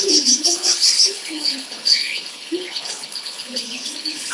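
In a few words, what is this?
cricket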